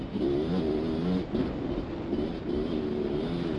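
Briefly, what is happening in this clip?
Suzuki LT500R Quadzilla's two-stroke single-cylinder engine running under load while riding, its pitch rising and falling with the throttle and easing off several times.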